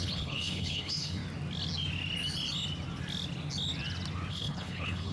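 Several small birds chirping and calling in quick short notes that glide up and down, over a steady low hum.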